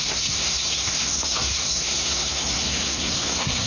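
Water gushing from a garden hose outlet and splashing onto rocks, a steady rushing hiss.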